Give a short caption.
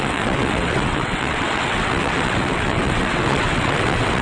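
Tornado wind blowing hard across a microphone at ground level: a loud, steady rushing noise with no let-up, thick with wind buffeting.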